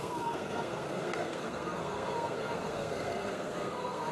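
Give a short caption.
Primus Omnilite Ti multi-fuel camping stove burning steadily under a frying pan of meatballs, with a few sharp ticks from the cooking meat.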